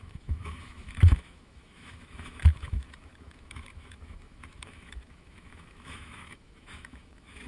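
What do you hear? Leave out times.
Deep powder snow hissing in repeated bursts as a rider carves through it, sending spray over the camera. There are several sharp knocks.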